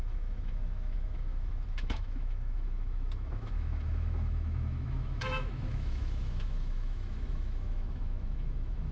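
Converted bus motorhome's engine running with a steady low rumble as it pulls out of a downhill parking area, with a click near two seconds in and a brief toot about five seconds in.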